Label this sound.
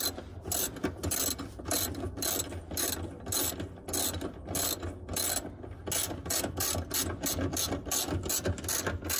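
ratchet wrench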